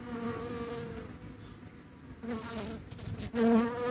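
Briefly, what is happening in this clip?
Black honey bee buzzing in flight, its wingbeat hum swelling and fading in a series of close passes with quieter gaps between.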